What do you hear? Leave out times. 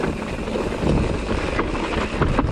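Mountain bike rolling fast down a dirt singletrack: knobby tyres on dirt, the bike rattling over the bumps, and wind buffeting the camera microphone.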